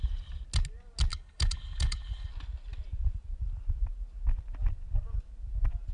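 Paintball gunfire: irregular sharp pops of markers firing and balls breaking, several close together in the first two seconds and more spaced out later, over a low rumble on the camera microphone.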